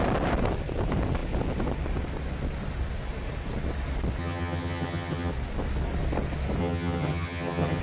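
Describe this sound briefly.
Ro-ro car ferry's engine running with a steady low rumble, mixed with wind buffeting the microphone and passengers' voices in the background.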